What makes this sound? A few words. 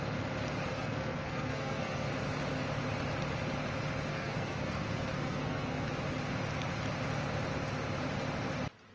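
engine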